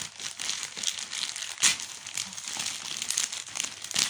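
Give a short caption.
Plastic courier pouch crinkling and tearing as it is ripped open by hand and pulled back off the packed item.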